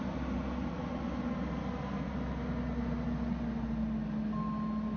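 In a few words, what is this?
skid steer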